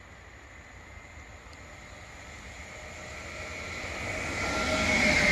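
An Sm5 (Stadler FLIRT) electric commuter train approaching, growing steadily louder. In the last two seconds a high whine from its electric drive comes in over the rumble of the wheels.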